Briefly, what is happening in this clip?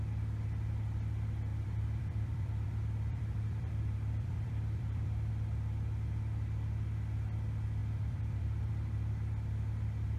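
Cessna 180 Skywagon's Continental O-470 six-cylinder engine and propeller running steadily in flight, heard from inside the cabin as an even, unchanging drone.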